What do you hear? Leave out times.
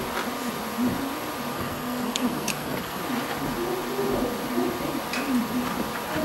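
A few faint, light clicks of small parts being handled in the fingers: a Delrin bearing block with its ball bearing and screw.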